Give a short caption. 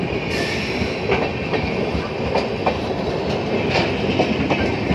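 Passenger train coaches rolling past, a steady rumble of steel wheels on rail broken by repeated sharp clicks and clacks from the wheels.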